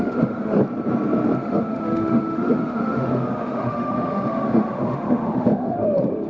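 Sped-up road and engine noise inside a moving car, with a steady high whine that drops sharply in pitch near the end as the car slows.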